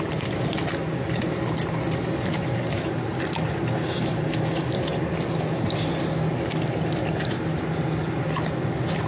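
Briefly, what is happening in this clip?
A large dog licking and lapping a wet meal of broth, rice and beans off a plate, with quick wet smacks and tongue clicks throughout.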